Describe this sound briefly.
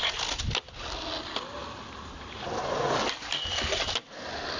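Skateboard wheels rolling on concrete, broken by many sharp clacks as the board is popped and lands.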